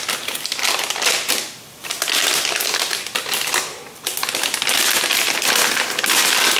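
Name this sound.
plastic bag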